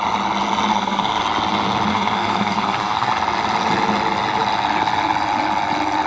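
Motorized toy John Deere 4020 tractor running steadily while it pulls a toy disc harrow, an even mechanical whir with a constant high tone.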